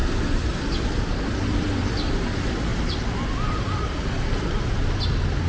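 City street ambience: a steady low rumble of road traffic with short, high bird chirps about once a second and a brief warbling call near the middle.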